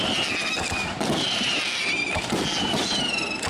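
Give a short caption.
A Sanseverese fireworks battery going off.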